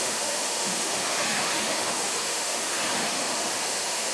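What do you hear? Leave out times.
Vacuum cleaners running steadily, a rush of air with a constant motor whine, with the nozzles held to cats' fur.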